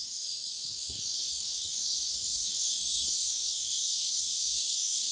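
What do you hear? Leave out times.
Male black cicadas (Cryptotympana atrata) singing.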